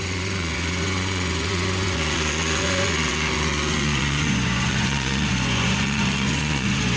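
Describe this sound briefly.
Massey Ferguson 2705E tractor's diesel engine running, its speed dipping and stepping up and down as the front loader carries a stack of sawn lumber.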